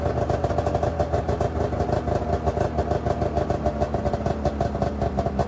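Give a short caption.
2005 Arctic Cat M6 snowmobile's two-stroke twin, just pull-started, running steadily and loud with a fast, even exhaust pulse. A single sharp knock.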